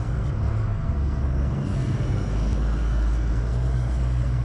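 Steady low drone of the fishing boat's engine with a continuous rushing noise of water along the hull.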